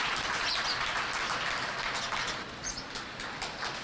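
Audience applause, many hands clapping over general hall crowd noise, easing off slightly toward the end.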